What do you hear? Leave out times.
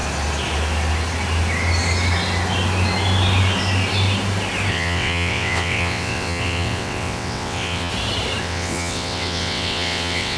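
Outdoor ambience with small birds chirping and singing intermittently over a background of noise.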